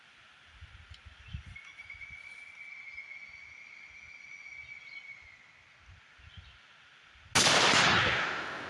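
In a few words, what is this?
rifle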